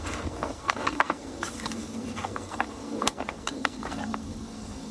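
Scattered plastic clicks and knocks as the Karcher K2 pressure washer's black-and-yellow plastic casing is handled and turned on a metal mesh table, over a low steady hum.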